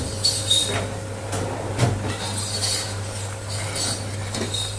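Okra curry boiling in a pan, a fine crackle of bubbling, while a steel ladle stirs it with light scrapes and clicks against the pan, the strongest about two seconds in. A steady low hum runs underneath.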